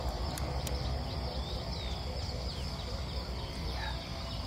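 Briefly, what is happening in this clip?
Outdoor ambience of birds and insects: a steady high insect drone with many short, falling bird chirps throughout, over a low rumble.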